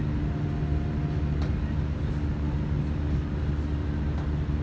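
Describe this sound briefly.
Steady low machine hum that runs unchanged, with a few faint knocks scattered through it.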